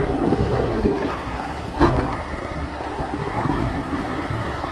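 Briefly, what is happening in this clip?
Road noise from a moving vehicle: steady engine and tyre rumble with wind on the microphone, plus a few brief knocks.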